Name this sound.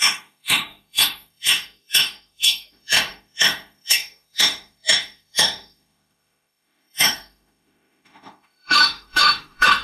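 hammer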